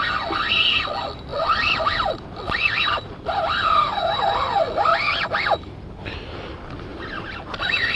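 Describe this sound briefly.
Spinning reel whirring in repeated bursts, its pitch rising and falling, as line is wound in against a big hooked fish.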